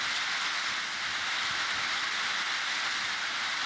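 Steady rush of heavy rain and wind, slightly swelling and easing.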